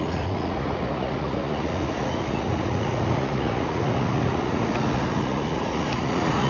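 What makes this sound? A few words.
car engine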